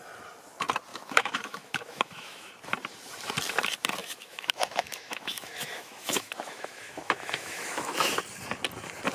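Irregular clicks, crackles and rustling of a handheld camera being handled and swung round, the microphone rubbing against hands and clothing.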